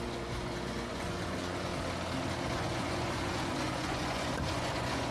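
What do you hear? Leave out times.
Hino Ranger truck's diesel engine idling steadily, growing louder as the microphone moves along the cab.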